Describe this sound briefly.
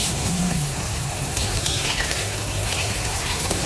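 Running water.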